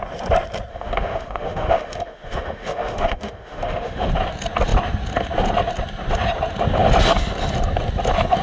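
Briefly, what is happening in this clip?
Footsteps crunching through dry bamboo leaf litter on a trail, over a low wind rumble on the microphone.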